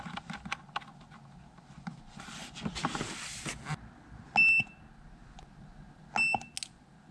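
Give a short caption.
Rustling, clicks and a few thumps as a scan tool's cable is handled and its connector pushed into the car's diagnostic port.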